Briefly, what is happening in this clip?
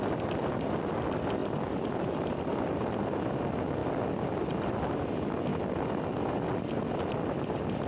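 Steady rush of wind and engine noise from a motorcycle riding along a highway at speed, with no change in pace.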